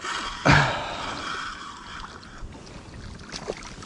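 Hooked perch splashing at the water's surface as it is reeled in on a spinning rod, with a loud splash about half a second in and a couple of seconds of splashing water after it.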